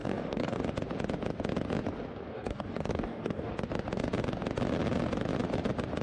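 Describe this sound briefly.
Fireworks display.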